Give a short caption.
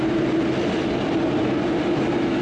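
Boeing 747-8's four GEnx turbofans running at taxi power: a steady jet roar.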